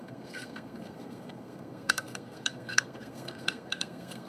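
Light metallic clicks and taps, irregular and several in a row from about two seconds in: a cleaning rod knocking against a rifle barrel and upper as a cloth patch is worked into the bore.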